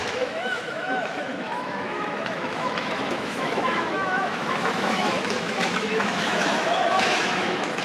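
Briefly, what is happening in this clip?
Ice hockey game in an echoing rink: voices and shouts from players and spectators throughout, with repeated sharp clacks of sticks and puck against the ice and boards.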